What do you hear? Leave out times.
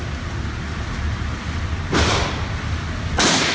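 A 1944 Tula-made Nagant M1895 revolver firing 7.62×38mmR rounds slowly and one at a time.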